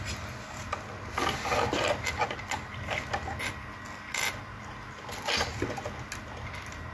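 Hands handling thin hookup wires and a small circuit board: faint scattered rustles and light clicks, with two sharper ticks about four and five seconds in.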